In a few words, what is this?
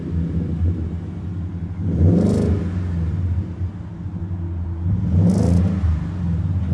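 truck exhaust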